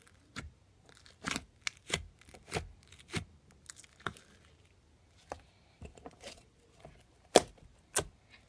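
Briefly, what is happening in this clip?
Clear glitter slime being handled: an irregular run of sharp clicks and small sticky pops and crackles as it is poked and pulled out of a glass jar.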